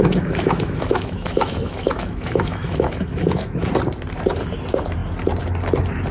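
Pit bull licking peanut butter off a plastic freezer bag: steady wet licks about twice a second.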